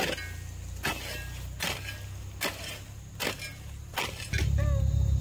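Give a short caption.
Hand hoe chopping into soil and weeds.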